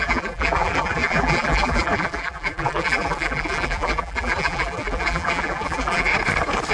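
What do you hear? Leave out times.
Steady rustling and scraping from an action camera strapped to a Siberian husky's back, its housing and harness rubbing as the dog walks, mixed with wind on the microphone.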